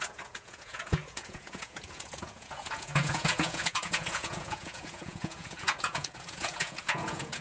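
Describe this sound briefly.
Irregular knocks, slaps and splashes of live pangas catfish being handled in water-filled metal pots.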